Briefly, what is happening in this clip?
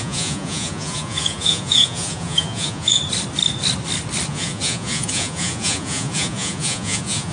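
Bow drill in use: the wooden spindle rubbing in the fireboard socket with a fast, even back-and-forth rhythm of strokes, faint, with a few sharper clicks along the way.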